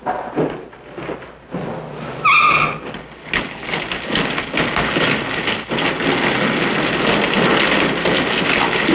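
Scuffs and knocks of men climbing down into a storm drain, with a sharp metallic clank that rings briefly about two and a half seconds in. From about four seconds on comes a steady hiss of water running in the drain tunnel, with small splashes and knocks.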